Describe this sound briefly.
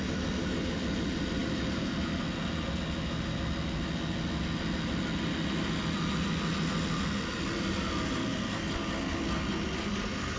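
Delta 28-651 20-inch vertical band saw with a single-phase 110 V motor, running with no load: a steady motor and blade-drive hum.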